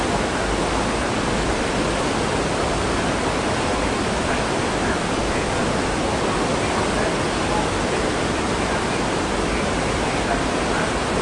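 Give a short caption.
Churning white water of a cruise ship's wake, stirred up by its azipod propellers: a steady, even rushing hiss.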